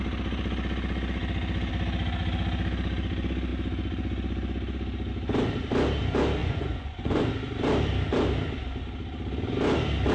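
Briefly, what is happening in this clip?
Honda CRF300L's single-cylinder four-stroke engine through a full FMF exhaust system, starting and settling into a steady idle.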